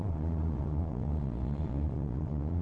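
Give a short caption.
Steady low rumble of road and engine noise inside a moving car's cabin.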